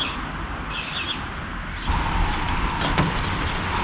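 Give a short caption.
Small birds chirping over a low steady hum.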